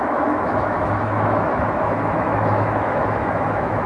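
Distant aircraft engines running on the airfield, a steady rushing noise joined by a low steady hum about half a second in.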